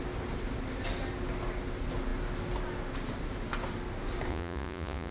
Taipei, Taiwan - Taipei Main Station
Train broadcasting, walking in the Railway platforms, Sony PCM D50 + Soundman OKM II